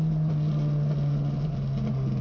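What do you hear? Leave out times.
Race car engine heard from inside the cockpit under racing load, with road noise.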